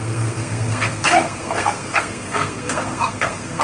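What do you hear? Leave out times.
A spatula scraping and tapping irregularly against a frying pan as eggs and tomato are stirred quickly, over a light sizzle of frying.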